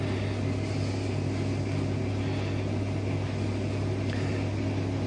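Steady low hum of running kitchen machinery, with an even airy hiss over it.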